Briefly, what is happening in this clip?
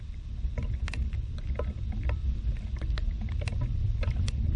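Rain hitting the window the storm is filmed through: many irregular sharp taps of drops against the glass, over a steady low rumble of wind buffeting.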